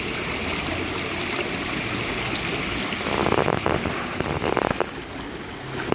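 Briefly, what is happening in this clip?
Shallow freshwater stream babbling and splashing over rocks, a steady rushing flow.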